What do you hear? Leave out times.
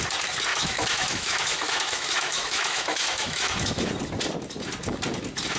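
Vintage Lister single-cylinder stationary engines running, a rapid mechanical clatter with uneven low exhaust thumps.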